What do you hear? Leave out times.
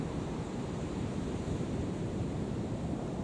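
Wind buffeting the camera microphone: a steady, unevenly rumbling rush, heaviest at the low end.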